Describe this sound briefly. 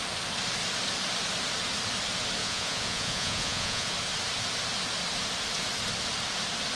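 Thunderstorm rain pouring steadily, an even, unbroken hiss.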